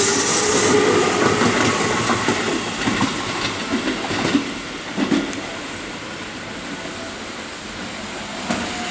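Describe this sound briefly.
Electric commuter trains at a station.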